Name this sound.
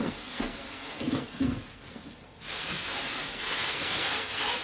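plastic wrap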